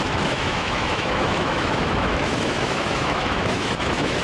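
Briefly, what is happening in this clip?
Road noise from a car driving over a bridge deck: a steady rush of tyres and wind with many small knocks as the tyres pass over bumps and joints in the worn surface.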